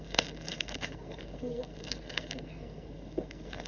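A small stone pressing and tapping on a woven plastic sack, crushing ticks: a scattering of faint, sharp clicks and crackles.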